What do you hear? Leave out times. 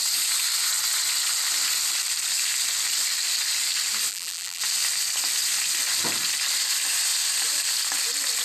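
Pieces of katla fish sizzling steadily as they fry in hot oil in an aluminium kadai, with a few sharp taps of a metal spatula against the pan.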